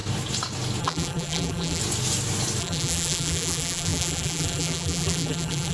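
Egg sizzling in hot oil in a carbon-steel wok over a high gas flame, stirred with a metal ladle that gives a few short scrapes and taps against the wok. Under it runs a steady low rumble from the burner.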